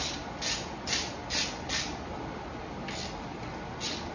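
Hand ratchet with an Allen bit turning out the cam chest cover bolts on a Harley-Davidson Milwaukee-Eight 114 engine: about seven short rasps of ratchet clicks, unevenly spaced with a pause in the middle. A sharp snap right at the start is the loudest sound.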